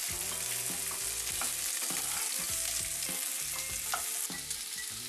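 Diced vegetables (potato, carrot, pumpkin) sizzling in oil in a non-stick kadai, with a steady hiss of frying and short scrapes as they are stirred.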